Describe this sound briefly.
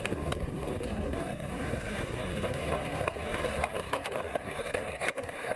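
Mountain bike riding over a dirt trail, heard through a body-worn GoPro: a steady rush of wind and tyre rumble with scattered rattling knocks.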